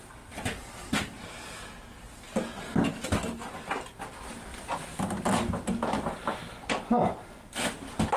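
Scattered metallic clicks, clanks and knocks of hand tools and parts being handled against a motorcycle frame, with a few louder knocks spread through.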